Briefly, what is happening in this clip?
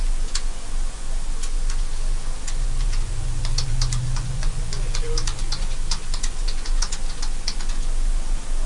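Typing on a computer keyboard: irregular clusters of light key clicks over a steady low hum.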